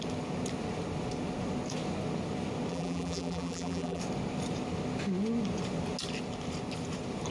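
A person biting and chewing crisp raw red bell pepper, with small crunching clicks over a steady low hum. A short hummed 'mm' comes about two-thirds of the way in, then a single sharp click.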